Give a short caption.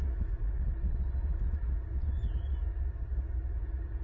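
Loud, steady low rumble of wind buffeting the nest-camera microphone, with faint, short high chirps of birds scattered through it.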